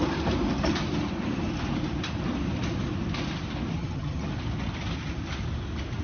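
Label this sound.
traffic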